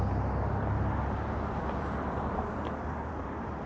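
Street traffic: a steady rush of passing cars on a multi-lane road.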